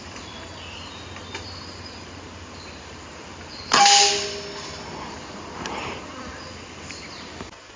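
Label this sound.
air rifle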